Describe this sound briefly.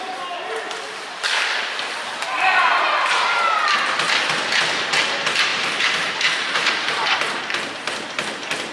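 Ice hockey game sounds: indistinct shouting voices over a busy run of sharp clacks and taps from sticks and puck on the ice.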